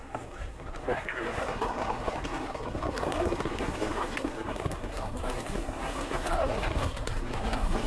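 Fishing keepnet being lifted out of a pond, water sloshing and trickling off the mesh, over a low wind rumble on the microphone.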